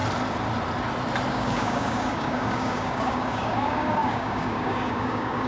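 A motor vehicle running along a street, with a steady engine hum under road and traffic noise.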